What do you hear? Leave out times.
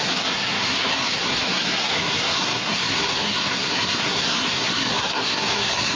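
Small single-cylinder petrol engine running steadily, driving a multifunction grass chopper machine as dried corn cobs are fed into its hopper and crushed.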